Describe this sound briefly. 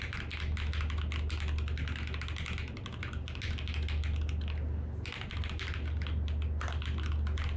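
Fast typing on a freshly built 60% custom mechanical keyboard with lubed Alpaca linear switches, tuned and lubed stabilizers, a tape mod and plate foam.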